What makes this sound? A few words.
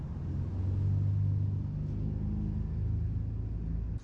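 vehicle engine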